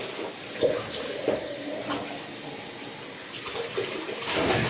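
Bath tap running steadily into the tub, with a few small splashes and then a louder pour of water from a cup splashing into the tub near the end.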